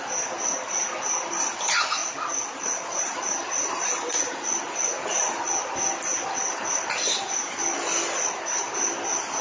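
Cricket chirping, a faint high-pitched chirp repeating evenly about three times a second, with a few soft clicks.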